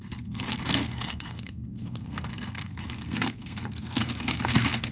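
Small clear plastic bag crinkling as it is handled, in irregular faint crackles.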